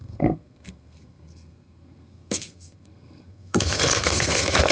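Plastic snack pouch of beef jerky crinkling loudly as it is picked up and handled, starting about three-quarters of the way in, after a few quieter handling sounds.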